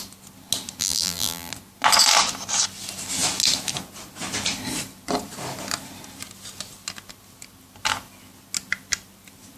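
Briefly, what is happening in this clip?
Plastic toy building bricks being handled and pressed together: scattered sharp clicks.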